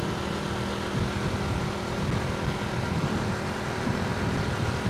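Honda Astrea Grand's small four-stroke single-cylinder engine running at a steady cruise, heard from the rider's seat, with wind and road rumble over it.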